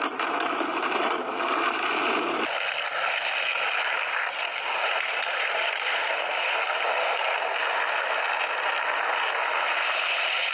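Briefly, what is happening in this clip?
Skateboard wheels rolling on concrete.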